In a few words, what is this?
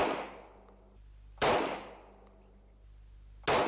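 pistol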